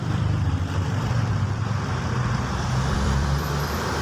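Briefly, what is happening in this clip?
Heavy diesel truck traffic with the low, steady engine sound of a Mitsubishi Fuso cargo truck drawing near.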